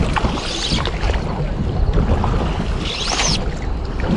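River water lapping and gurgling against a drifting raft, with a few faint clicks and a brief rising swish about three seconds in.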